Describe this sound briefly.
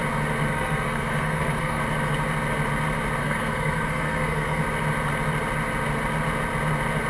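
Helicopter engine and rotor running steadily at ground idle, an even mechanical sound with several steady tones and no change in pitch or level.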